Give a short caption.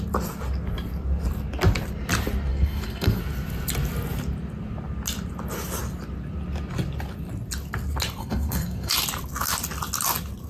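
A person eating close to the microphone.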